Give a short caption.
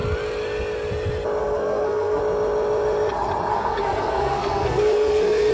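Radio-controlled toy construction vehicle running.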